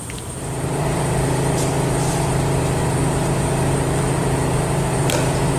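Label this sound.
machine hum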